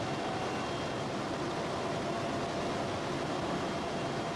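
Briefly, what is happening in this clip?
Steady machinery roar at a copper shaft melting furnace while its skip hoist lifts a bucket of cathode copper.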